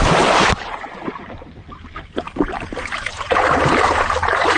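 A border collie plunging into a pool with a loud splash that ends under a second in, then water sloshing and dripping around her as she wades and swims.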